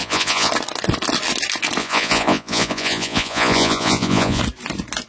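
Plastic cellophane wrapper of a trading-card cello pack being torn open and crumpled by gloved hands. It makes a dense crinkling crackle that stops about four and a half seconds in.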